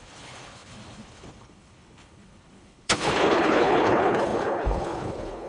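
A single hunting-rifle shot about three seconds in: a sharp crack followed by a long echo that slowly fades.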